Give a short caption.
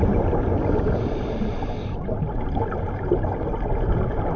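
Muffled underwater noise heard through a diving camera.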